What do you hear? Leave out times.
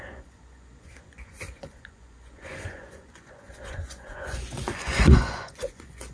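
A thick stack of trading cards being handled: faint sliding and rustling of card stock as the stack is split and its halves moved around.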